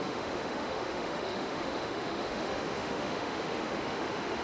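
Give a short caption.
Steady rushing of river water, the Vltava, an even noise that holds at one level throughout. Short runs of faint high chirps come through over it several times.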